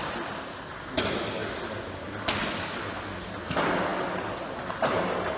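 Table tennis ball being struck and bouncing: sharp clicks about every second and a quarter, each with a short echo from the sports hall.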